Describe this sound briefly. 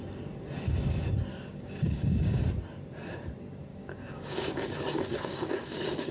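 Instant noodles being eaten with a spoon and fork: slurping and chewing, with cutlery clicking and scraping against the bowl. A few dull thumps come in.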